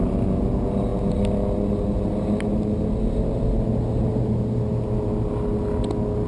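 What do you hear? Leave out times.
Steady low rumble of air buffeting the microphone of a weather balloon's camera payload in flight, under a faint steady hum, with a few sharp clicks from the payload.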